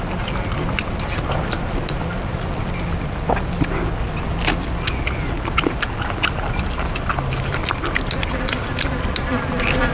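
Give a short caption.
Close eating sounds: chewing and lip-smacking on roast chicken, heard as a long series of sharp, irregular clicks.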